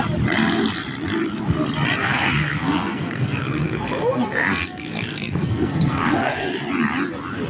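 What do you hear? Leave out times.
Several motocross dirt bikes' engines revving hard, with spectators' voices mixed in.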